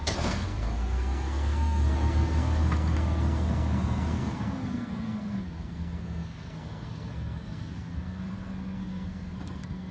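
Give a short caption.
Natural-gas automated side-loader garbage truck.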